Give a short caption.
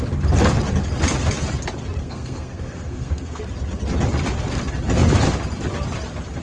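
Bus engine and tyre noise heard from the driver's cab on a wet road.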